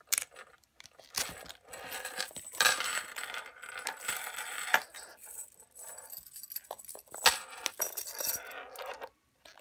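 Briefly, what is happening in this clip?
A red patent leather clutch with a gold metal frame and gold link chain strap being handled: the chain links jangle and clink, with sharp clicks and rubbing against the hard frame and glossy leather. It comes in irregular bursts with short pauses between.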